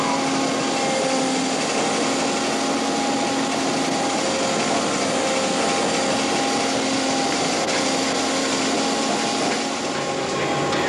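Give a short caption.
A tourist tram running along the rails: a steady, loud engine drone with a held whine over a rushing noise.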